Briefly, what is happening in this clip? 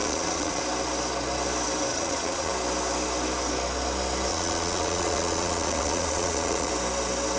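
Diamond Laser Speedster XL wet band saw running steadily, its diamond blade grinding through a thick cut-glass ashtray with water fed onto the cut.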